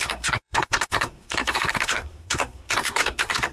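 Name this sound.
typewriter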